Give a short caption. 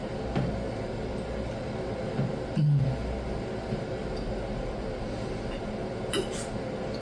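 Plastic soda bottle being handled and drunk from over a steady low room hum.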